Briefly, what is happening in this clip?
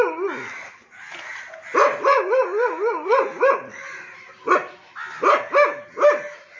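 A dog barking over and over in quick runs of barks, with short pauses between runs.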